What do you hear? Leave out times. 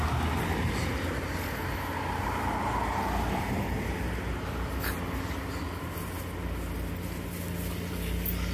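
Steady low rumble of outdoor background noise, even throughout.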